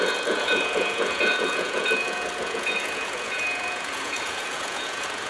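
O gauge model steam locomotive passing with a rhythmic chuffing, about four or five chuffs a second, that fades out midway as its tender and passenger coaches roll past on the track.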